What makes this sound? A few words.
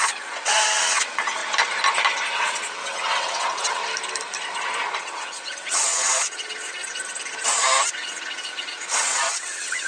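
drill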